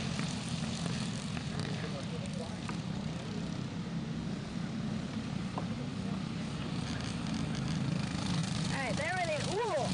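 A pack of racing karts with Briggs & Stratton LO206 single-cylinder four-stroke engines running around the track together, a steady drone. A voice is heard near the end.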